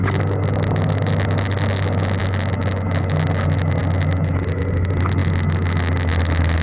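Car engine and tyres on a gravel road heard from inside the cabin: a steady low engine drone under a constant rushing road noise with faint ticks of grit against the car.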